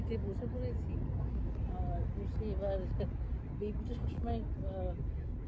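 Steady low rumble of a Fiat taxi driving, heard inside its cabin, with a person talking over it.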